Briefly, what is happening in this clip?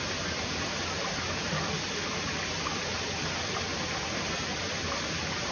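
Steady, even rushing noise, like running water, with no distinct events.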